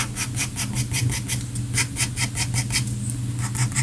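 Soft 6B graphite pencil scratching on drawing paper in quick, short hatching strokes, about eight a second, faint.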